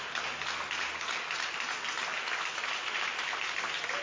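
Congregation applauding: dense, steady clapping.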